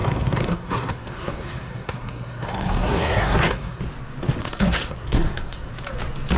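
A large cardboard shipping box being handled and opened: scraping and rustling, with several sharp knocks and clicks in the second half.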